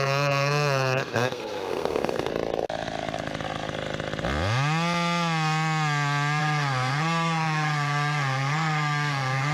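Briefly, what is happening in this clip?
McCulloch Pro Mac 570 two-stroke chainsaw idling.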